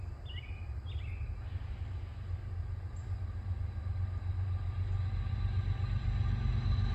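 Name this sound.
train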